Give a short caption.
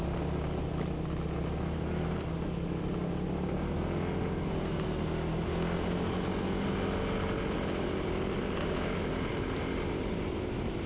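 Motorcycle engine running while riding along, its pitch slowly rising and falling with the throttle, over a steady low rumble of wind and road noise.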